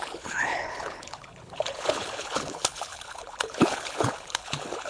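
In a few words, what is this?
fish splashing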